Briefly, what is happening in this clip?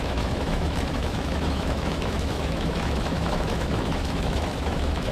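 Fishing boat's engine running with a steady low hum under a constant loud rush of water and wind noise.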